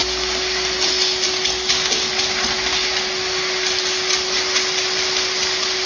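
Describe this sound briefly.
Vacuum cleaner sucking up broken glass from a stripped car floor.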